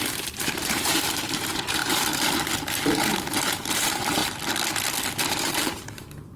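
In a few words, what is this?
plastic bag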